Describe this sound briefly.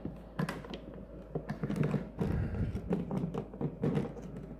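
Scattered light clicks and knocks of silicone tubing and a hard plastic toolbox being handled.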